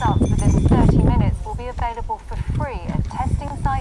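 Mostly speech, a person talking in short phrases, over a loud low background rumble that fades out about one and a half seconds in.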